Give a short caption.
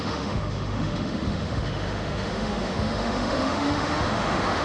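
Engine of a restored pre-war London Transport STL-class double-decker bus, running steadily as the bus drives slowly forward.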